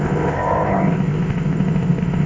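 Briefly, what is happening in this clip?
A calf bawling several times in short rising-and-falling calls.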